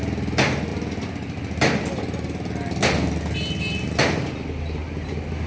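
A vehicle engine running steadily at a low pitch, with a sharp knock repeating about every second and a quarter.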